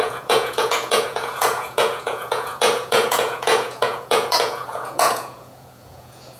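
Metal spoon stirring batter in a glass bowl, clinking against the bowl about three times a second; the clinking stops about four and a half seconds in.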